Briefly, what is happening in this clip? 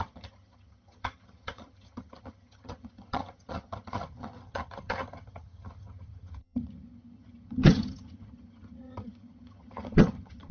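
Black bears eating dry cat food on a wooden deck.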